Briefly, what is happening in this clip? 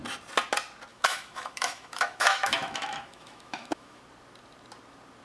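Scissors cutting through a thin plastic candy-kit tray, the plastic clicking and clattering as it is handled.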